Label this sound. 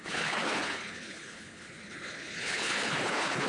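ocean waves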